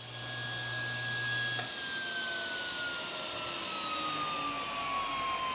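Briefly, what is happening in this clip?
SawStop table saw running at full speed just after a rip cut through a thin wood strip.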